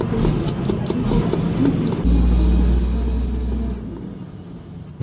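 Light metallic clicks and knocks as hands work a metal linkage rod and its threaded coupler on an outboard motor's midsection, with a steady low rumble for a second or two partway through and a single sharp knock near the end.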